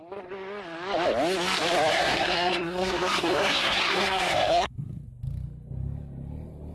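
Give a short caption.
Arctic Cat 450 XC ATV engine being revved hard again and again as it is ridden through deep snow, its pitch climbing and falling with each burst of throttle.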